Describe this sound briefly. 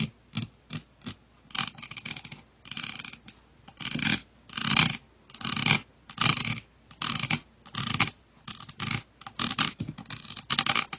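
Plastic diamond-painting pen scraping over the faceted resin drills of a finished diamond painting.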